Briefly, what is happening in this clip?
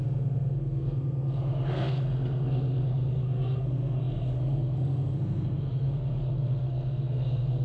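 Car engine and exhaust heard from inside the cabin: a steady low drone while cruising at highway speed.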